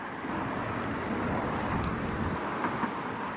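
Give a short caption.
Road traffic noise: a steady rush of vehicles on the roadway.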